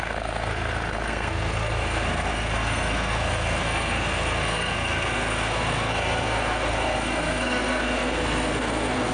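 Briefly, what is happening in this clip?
Trauma helicopter lifting off and climbing away, its turbine and rotor running loud and steady, with a high turbine whine held throughout.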